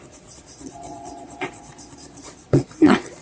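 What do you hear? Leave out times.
Pilot FriXion erasable pen scribbling faintly on notebook paper, with a couple of light clicks, as a new pen is tried out to get its ink writing.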